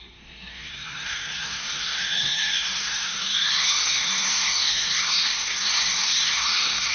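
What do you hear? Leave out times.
Microwave turntable synchronous motor and its reduction gearing whining as the shaft is cranked fast by hand to generate power for a USB charger.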